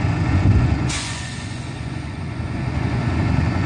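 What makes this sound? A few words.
garbage truck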